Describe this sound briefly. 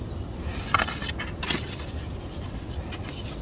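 Steel knife blade being worked on fine-grit sandpaper: scattered light scrapes and clicks.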